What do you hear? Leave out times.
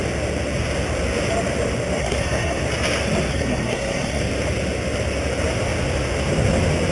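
Steady background noise of an indoor ice rink: an even low hum and hiss.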